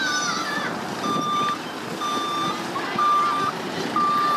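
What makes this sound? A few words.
backup alarm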